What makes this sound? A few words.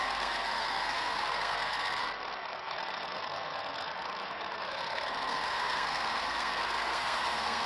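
loader engine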